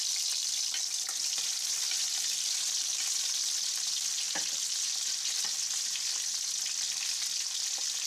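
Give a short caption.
Sliced onion and garlic, later joined by tomato wedges, sizzling in oil in a wok, the sauté base of pinakbet.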